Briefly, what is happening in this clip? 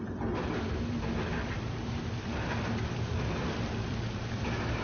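Steady rain mixed with a freight train's refrigerator cars rolling past on wet rails, with a steady low hum under the noise.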